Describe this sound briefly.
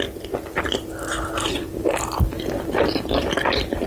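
Close-miked chewing and biting of a person eating chicken curry with puri, full of irregular wet clicks and crunches. A faint steady hum comes and goes underneath.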